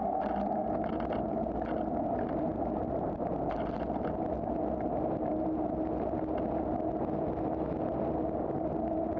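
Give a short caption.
Steady rumble of wind and rolling noise on a bicycle-mounted camera as the bike rides along town streets.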